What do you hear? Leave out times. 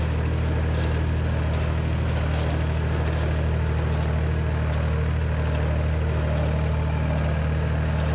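Massey Ferguson 245 tractor engine running steadily under the driver's seat as the tractor drives along the hay windrows, a constant low engine note that does not change.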